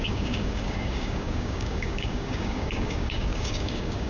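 Small plastic clicks and ticks as the halves of a Toyota remote key's case are handled and pressed together, the sharpest click a little past three seconds in.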